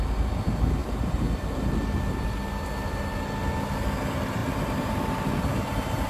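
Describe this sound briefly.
Large tractor's diesel engine running under heavy load, a steady low rumble as it strains in deep mud.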